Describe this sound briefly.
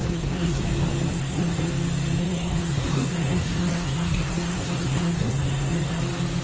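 TX8 octocopter's eight 880 kV brushless motors spinning 10x4.7 APC slow-fly propellers in forward flight.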